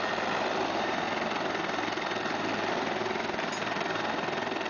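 Military helicopter running on the ground with its rotor turning: a steady, loud turbine and rotor noise with a constant low hum.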